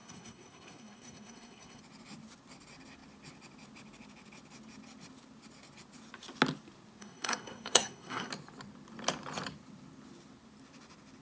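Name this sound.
colored pencil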